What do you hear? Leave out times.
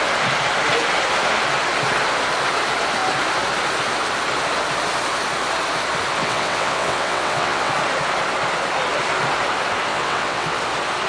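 O scale model freight train rolling along the layout's track: a steady rushing rumble of wheels on rail.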